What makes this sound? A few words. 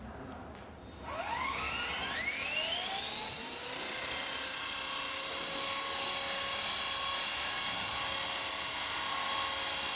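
RC helicopter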